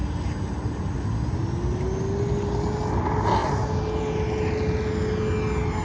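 Radio-controlled E-2D Hawkeye model airplane's motors and propellers running up for its takeoff run: a steady whine that rises in pitch about one and a half seconds in and then holds. It is loudest about three and a half seconds in, as the plane lifts off and passes.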